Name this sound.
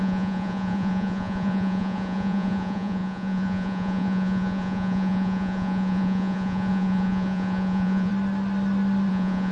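aircraft engine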